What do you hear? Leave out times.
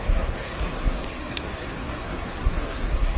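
Shallow creek water running and trickling over rocks.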